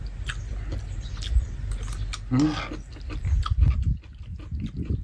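A person eating noodles close to the microphone: chewing and slurping, with small clicks and wet mouth noises. A louder slurping stretch comes about two and a half seconds in.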